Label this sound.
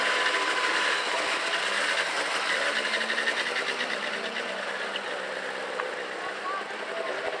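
race car engine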